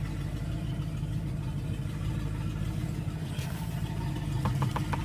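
A motor running steadily with a low, even hum, with a short run of light clicks about five seconds in.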